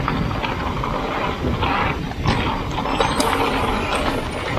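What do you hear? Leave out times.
Mountain bike riding down a rocky trail: continuous rolling noise with irregular rattling, knocks and clatters from the bike over the rough ground, over a low rumble.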